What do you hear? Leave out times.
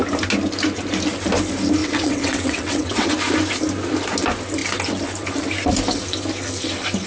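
Water running and splashing in a stainless-steel kitchen sink as whole brown crabs are scrubbed by hand in a bowl of water, with scattered knocks of crab shell against the bowl and sink.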